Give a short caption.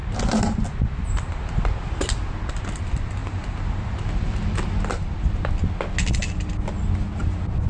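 Irregular scraping and clicking of a hand tool worked through potting soil along the inside wall of a plastic nursery pot, loosening the root ball. A steady low rumble runs underneath.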